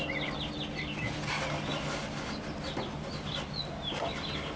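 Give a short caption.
Small birds chirping in the background over a steady low hum.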